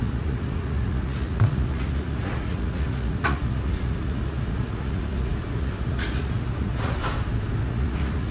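Steady low background hum, with one soft thump about one and a half seconds in and a few faint clicks and taps.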